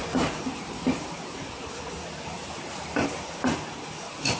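A filleting knife and fugu knocking against a plastic cutting board: about six sharp, irregular knocks with a pause in the middle, over a steady hiss of water running from a hose onto the board.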